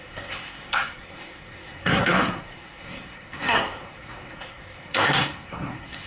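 Kitchen handling sounds: a frying pan and utensils being knocked and set down, with a small click about a second in and louder clunks about two seconds in and near the end.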